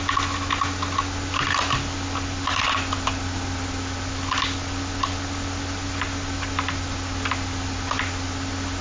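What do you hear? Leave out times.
Typing on a computer keyboard.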